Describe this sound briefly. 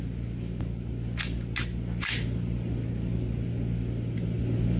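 Sharp metal clicks and clacks of a Smith & Wesson M&P Shield 9mm pistol's stainless slide and polymer frame being handled during reassembly, about fifteen of them at irregular intervals, over a steady low hum.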